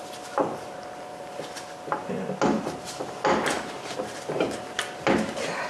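Irregular metallic clunks and knocks, about six, from a front CV axle's inner joint being pulled and worked into place by hand. The loudest knock comes a little past halfway.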